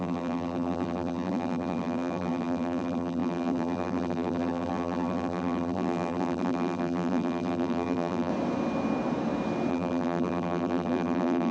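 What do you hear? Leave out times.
A 415 series electric train standing at a platform.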